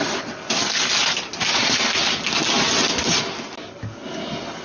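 Clear plastic packaging crinkling and rustling as it is handled, in a quick run of crackly bursts that dies down near the end.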